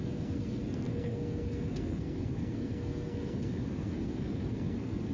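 Steady low rumble of engine and airflow noise inside the cabin of an Airbus A320 airliner in flight, with a faint steady tone over it.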